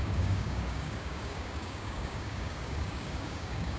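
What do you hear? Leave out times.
Steady rain falling, an even continuous hiss.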